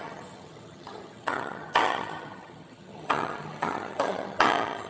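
Glass laboratory glassware clinking: a glass conical flask knocks against other glassware as it is handled, giving about seven light, ringing clinks over five seconds that each die away quickly.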